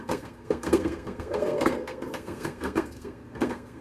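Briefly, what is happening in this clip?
Scattered light clicks and knocks of tools and objects being picked up and moved on a work table, with a couple of sharper knocks and a few faint short hums.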